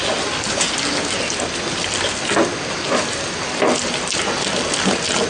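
Silicone spatula stirring and scraping a thick milk-and-rice-flour filling in a nonstick frying pan as chopped date-palm jaggery melts in, over a faint steady sizzle, with a few soft taps of the spatula against the pan, the loudest a little past the middle.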